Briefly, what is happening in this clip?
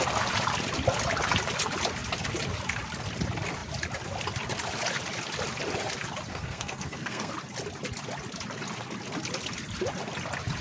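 Small waves lapping and trickling against the floats of a bamboo raft, a soft watery wash that comes and goes.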